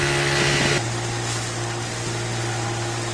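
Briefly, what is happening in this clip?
A small boat's outboard motor running at a steady pitch over wind and water noise.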